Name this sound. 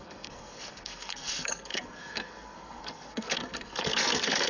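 sewing machine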